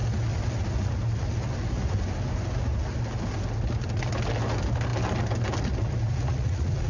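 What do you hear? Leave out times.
Car driving along a road.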